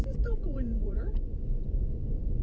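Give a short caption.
A car driving along a country road, heard from inside the cabin: a loud, steady low rumble of road and engine noise.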